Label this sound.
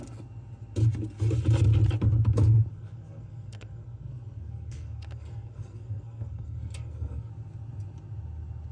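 hum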